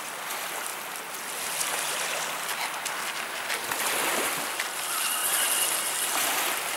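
Small waves washing steadily on a pebble shore, with a few sharp clicks and knocks in the middle.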